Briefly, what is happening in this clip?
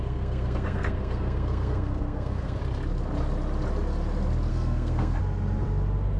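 Manitou telehandler's diesel engine running under load as its boom fork presses a wooden post into the ground.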